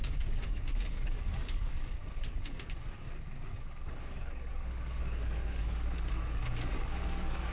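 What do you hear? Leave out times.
Bus running on a rough road, heard from inside: a low engine drone with rattles and knocks from the body, as it passes close beside trucks.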